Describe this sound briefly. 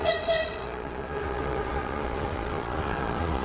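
EP2K electric locomotive hauling a passenger train past at close range, with a steady rumble and hum as it pulls away.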